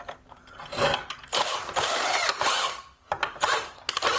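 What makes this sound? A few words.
cordless drill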